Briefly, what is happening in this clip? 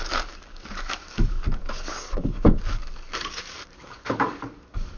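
Plastic wrapping being torn off and crumpled by hand while a trading-card box is opened: irregular crinkling and crackling with a few sharper clicks.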